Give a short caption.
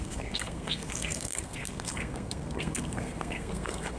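A person chewing and crunching mouthfuls of raw beef and fresh leafy vegetables close to a clip-on microphone.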